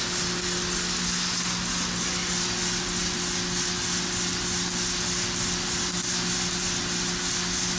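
Probat GG150 drum coffee roaster running mid-roast: a steady hiss with a steady low hum underneath from its burner, fans and drum drive.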